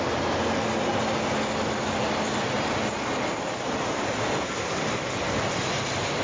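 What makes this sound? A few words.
freight train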